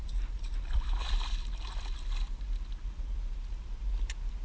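A hooked fish thrashing and splashing in shallow water at the bank for about two seconds, followed by a few short sharp splashes or clicks near the end. A steady low rumble runs underneath.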